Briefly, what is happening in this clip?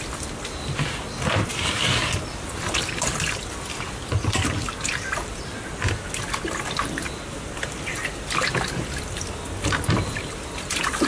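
Leafy greens and long beans being washed by hand in a metal bowl of water: irregular splashing and trickling as the vegetables are swished and lifted out.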